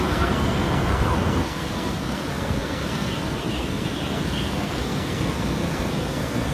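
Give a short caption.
Road traffic noise, a steady rumble of cars on the road, with indistinct voices in the background.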